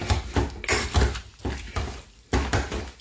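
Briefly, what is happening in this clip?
Metal pav-bhaji masher pushed down again and again into soft boiled bottle gourd in a steel pressure-cooker pot, making a run of uneven knocks and clinks against the pan.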